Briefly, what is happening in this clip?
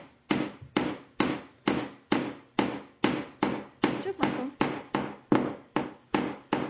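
A small claw hammer driving a nail into a thin wooden board.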